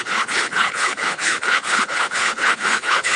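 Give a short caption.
Folding hand saw cutting through a small green tree trunk.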